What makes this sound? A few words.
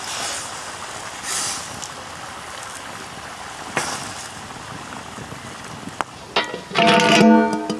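livestock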